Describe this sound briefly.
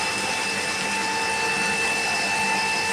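Large-format CO2 laser cutting machine running, giving a steady motor hum and whine with several held tones over an even whir.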